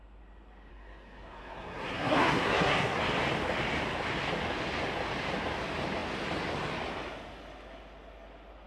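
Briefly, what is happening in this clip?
An LNER Azuma high-speed train passing close by at speed.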